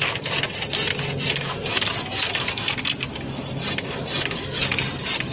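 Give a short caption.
Wood being sawn by hand.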